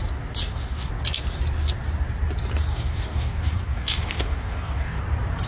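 A person chewing crisp Asian pear, with a few sharp, separate crunches over a faint low hum.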